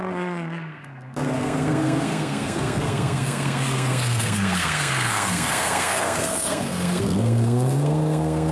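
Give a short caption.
Rally cars at full throttle on an asphalt stage, the engine pitch climbing and dropping sharply again and again through gear changes.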